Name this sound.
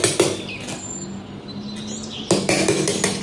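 hammer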